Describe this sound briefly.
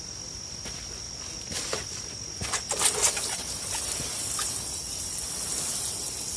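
Water sprinkling from a watering can's rose onto soil and seedlings.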